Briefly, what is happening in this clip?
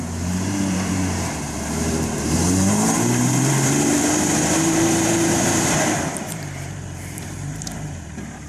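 Lifted Jeep Cherokee XJ's engine revving under load as it crawls through a wooded gully off-road. It comes in two long pushes of rising revs.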